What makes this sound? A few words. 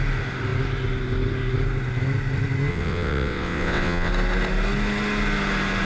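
snowmobile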